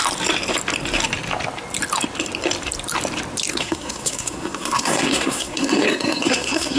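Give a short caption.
Close-miked eating sounds.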